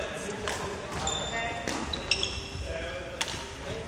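Badminton rackets striking shuttlecocks, a few sharp hits, with short rubber-sole squeaks on the wooden court floor and voices in the background of an echoing sports hall.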